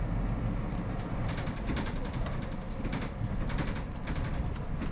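Mercedes-Benz Citaro C2 city bus idling at a stop, a steady low diesel rumble, with a few short sharp clicks or knocks over it.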